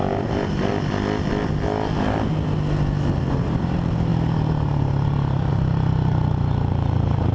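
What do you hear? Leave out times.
Speedway bike's 500 cc single-cylinder methanol engine at racing speed, heard from on board the bike.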